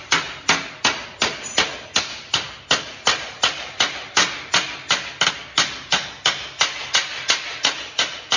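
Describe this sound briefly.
Wooden mallet striking a stainless steel sheet over an iron stake anvil, bending and closing its edge.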